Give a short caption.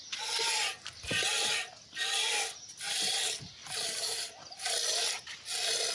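Goat's milk squirting from a hand-squeezed teat into a steel pot.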